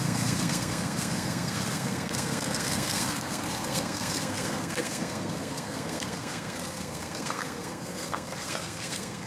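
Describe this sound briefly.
Motor traffic passing on a nearby road.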